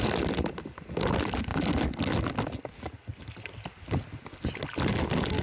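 Wading through a shallow river: irregular splashing and sloshing of water, heard muffled through a plastic bag over the phone's microphone, with the bag rubbing and scraping against it.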